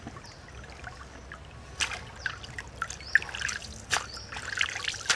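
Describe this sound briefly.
Water trickling in a shallow stream, with stretches of hands splashing and sloshing in the water.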